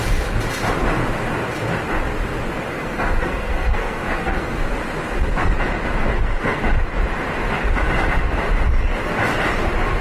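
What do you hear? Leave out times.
Keio 7000 series field-chopper electric train running, heard from inside the car: a steady rumble of wheels on rail, with repeated clicks and knocks over rail joints.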